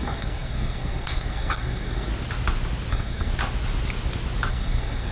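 Plastic ball links being pressed onto the balls of a metal swashplate on a Blade 230 S micro helicopter, giving a few light, scattered clicks. The sharpest click comes about a second in.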